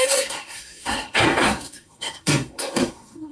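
Dishes and cutlery clattering and clinking at a kitchen sink, in several short separate bursts.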